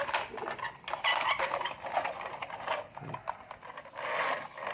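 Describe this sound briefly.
Hard plastic toy dump trucks clattering and knocking together as they are picked up and handled.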